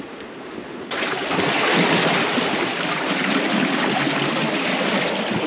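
Ocean surf rushing against a rocky shoreline, a steady loud wash of breaking water that starts suddenly about a second in.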